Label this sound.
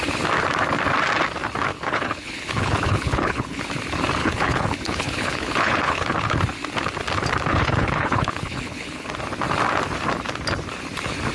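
wind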